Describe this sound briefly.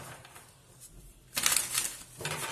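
Large tarot cards being shuffled by hand, papery slides and flicks in several short bursts with brief pauses between.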